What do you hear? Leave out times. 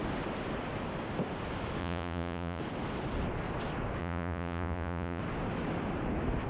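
Loud, steady rush of glacial whitewater rapids heard from a kayak in the current, the river churning and splashing around the boat.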